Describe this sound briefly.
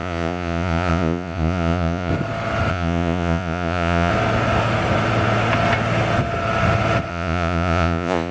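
New Holland LS180 skid steer's diesel engine running steadily while the machine drives on dirt.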